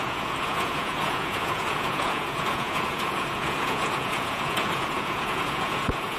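Steady rain falling, a constant hiss, with a single low thump near the end.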